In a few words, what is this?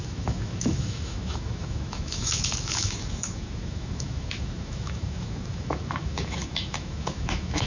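plastic bag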